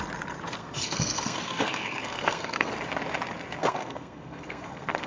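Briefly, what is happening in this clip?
Footsteps crunching on gravel as a moped is wheeled across the stones.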